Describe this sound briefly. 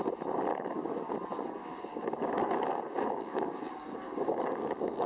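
Gusty wind buffeting the microphone, rising and falling in level, over the distant drone of a Saito 82 four-stroke glow engine on a radio-control Acrowot flying overhead.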